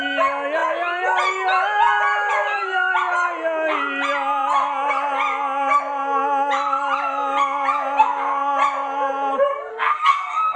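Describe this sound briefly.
Several small dogs howling together in overlapping, wavering pitches.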